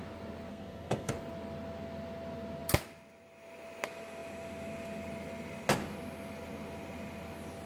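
TIG welder fuse-tacking a hinge tab without filler wire on DC negative: a steady machine hum with a constant tone and several sharp clicks, the loudest a little over a third of the way in as the arc strikes. After that comes a faint high tone for a few seconds while the arc burns.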